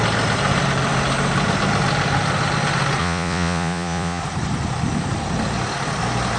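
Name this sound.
SUV engine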